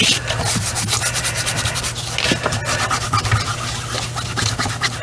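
A paper towel rubbed quickly back and forth over a plastic craft mat, wiping up wet paint, in a rapid run of scratchy strokes. A sharper scrape comes near the start and another about two and a half seconds in.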